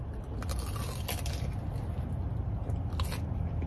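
Close-up eating sounds: a bite into a fried, potato-cube-coated Korean corn dog, then chewing, with scattered crisp crunches and a couple of sharper crackles about a second in and near the end. A low steady hum runs underneath.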